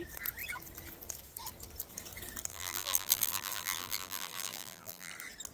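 Sulphur-crested cockatoos crunching and nibbling seed with their beaks: a scratchy run of fine clicks, densest about halfway through, with a few soft bird calls.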